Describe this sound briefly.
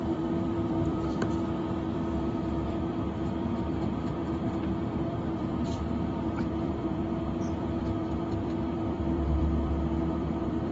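Steady machine hum with a low rumble, and a few faint clicks over it.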